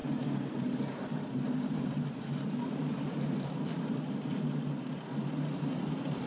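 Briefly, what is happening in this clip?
Snowplow truck running close by, pushing snow with its front blade.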